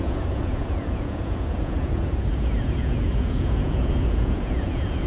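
Steady rumble of city traffic, with buses and cars running on the roads below.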